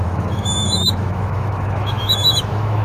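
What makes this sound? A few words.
animal calls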